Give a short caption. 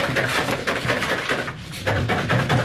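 Scissors cutting out a paper pattern piece: a rapid run of snips and paper rustling, with light handling knocks.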